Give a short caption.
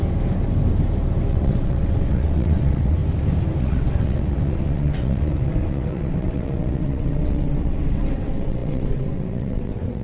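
The cabin of a MAZ-103T trolleybus under way.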